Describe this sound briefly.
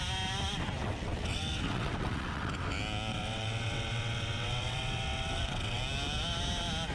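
Racing kart engine running hard, its pitch climbing and dropping several times as it accelerates and slows on track.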